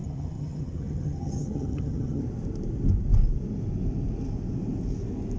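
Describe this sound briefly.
Car cabin noise while driving: a steady low rumble of engine and tyres on the road.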